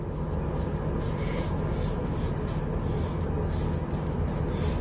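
Razor blade scraping stubble through shaving lather: a run of short scraping strokes, a few each second.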